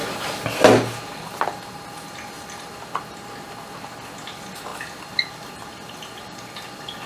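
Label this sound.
multimeter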